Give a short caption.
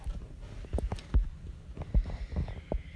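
Irregular soft low thumps and knocks, about a dozen.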